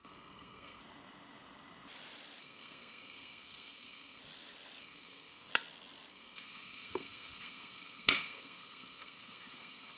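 Pot of chestnuts in their inner skins boiling on a gas stove: a steady bubbling hiss that grows louder after a couple of seconds, with three sharp pops, the last the loudest.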